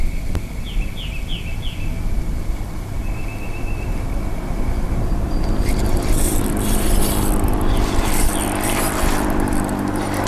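Wind rumbling on the microphone over a kayak on a river. A bird calls in the first half, four quick high chirps and then a short trill. In the second half come busier water and movement noise, a few sharp clicks and a low steady hum.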